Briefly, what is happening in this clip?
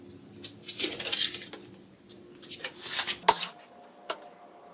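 Clattering and knocking as a plastic multi-drawer parts organizer and sheets of plywood are handled on a metal-topped table, in bursts with pauses between.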